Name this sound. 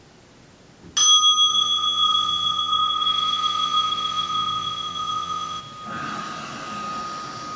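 bell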